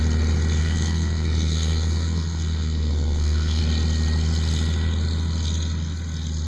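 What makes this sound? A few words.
sprayer engine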